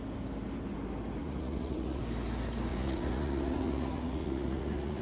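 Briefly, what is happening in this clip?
Road traffic on a city street: motor vehicles passing close by, swelling and fading several times as they go past, over a steady low rumble.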